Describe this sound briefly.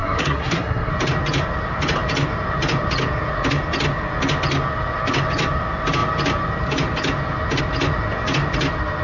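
FarmDroid FD20 solar-powered field robot running along the crop rows.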